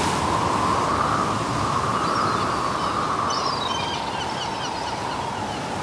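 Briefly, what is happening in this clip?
Ocean surf breaking and washing up a sandy beach as a steady rush.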